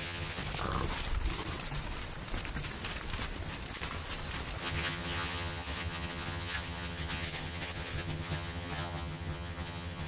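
Wolves moving around close by in snow: scattered soft footfalls and rustles, with one brief falling whine about half a second in, over a steady high-pitched hiss.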